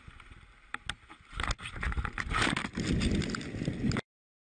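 Bicycle crash on a wooden boardwalk: a couple of sharp clicks, then hard knocks about one and a half seconds in, followed by a couple of seconds of clattering and scraping that cuts off suddenly.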